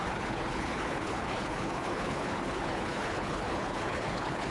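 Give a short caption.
Steady city street traffic: a continuous hum of passing cars and buses.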